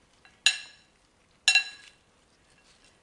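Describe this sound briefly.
Two metal serving spoons clinking against a ceramic bowl while tossing a salad.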